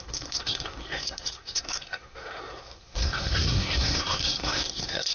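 Light clicks, ticks and rattles of a plastic PC case fan and its screws being handled and fitted against the case, with a sharper click about two seconds in and a louder rustle and bump a little under three and a half seconds in.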